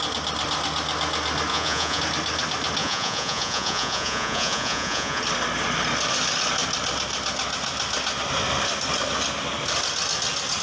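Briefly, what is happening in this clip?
Diesel engines of heavy earthmoving machines, excavators and a crawler dozer, running steadily under work with a fast, even knocking pulse.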